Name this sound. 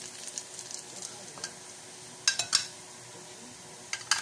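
frying garlic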